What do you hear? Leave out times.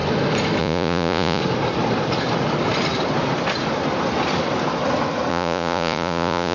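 A 060-DA (LDE2100) diesel-electric locomotive's engine runs steadily as the locomotive shunts slowly.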